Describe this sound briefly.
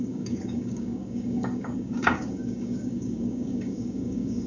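Raw chicken pieces handled by hand and laid into a glass baking dish: faint squishing with a few light taps.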